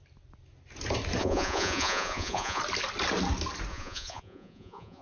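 Bathtub water splashing and sloshing as a cat plunges in and scrambles back out. It starts suddenly about half a second in and stops abruptly about three and a half seconds later.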